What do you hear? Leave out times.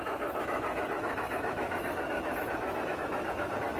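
1:20.3-scale model train running along the track, a steady sound with a fast even rhythm.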